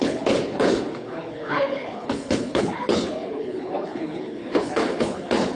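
Sharp slapping smacks in quick clusters of two to four, three groups in all, over indistinct crowd chatter in a large room.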